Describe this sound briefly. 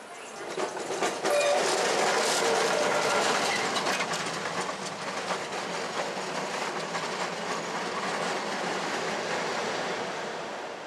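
Peter Witt streetcar rolling along the rails, its steel wheels rumbling and clattering over the track.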